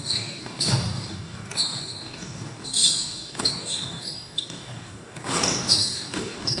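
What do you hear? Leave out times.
Basketball pickup play on a hardwood gym floor: the ball being dribbled and bounced, with many short, high sneaker squeaks as players cut and stop, echoing in the large gym.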